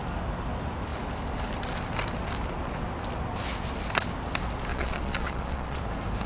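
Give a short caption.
Steady low rumbling outdoor background noise, with scattered small clicks and crackles.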